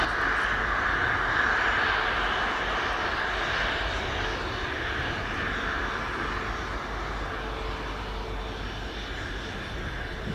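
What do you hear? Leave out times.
Aero L-159 Alca light combat jets taxiing, their Honeywell F124 turbofans running at low power as a steady jet hiss and rumble. The sound gradually gets quieter.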